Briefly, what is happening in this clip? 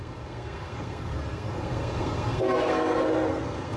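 CSX diesel freight locomotive sounding its multi-note air horn in a long blast, a short blast and another long blast that runs on.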